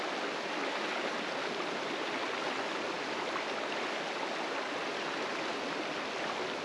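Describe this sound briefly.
Shallow rocky river rushing steadily over boulders and stones.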